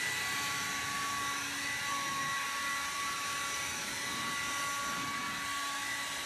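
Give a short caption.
DeWalt cordless leaf blower running steadily with a high whine.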